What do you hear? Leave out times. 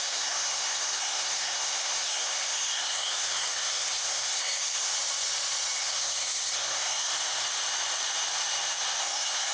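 Sawmill band saw ripping a wooden plank as it is fed by hand: a loud, steady, high-pitched noise of the running blade cutting through the wood.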